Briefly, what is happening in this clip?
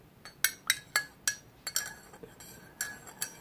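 Metal teaspoon clinking against the inside of a ceramic mug as tea is stirred.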